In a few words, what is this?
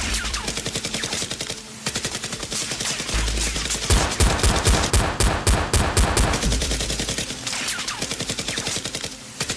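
gunfire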